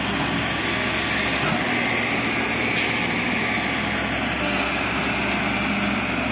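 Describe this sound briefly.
Diesel engine of a JCB tracked excavator running steadily under load while its boom and bucket work.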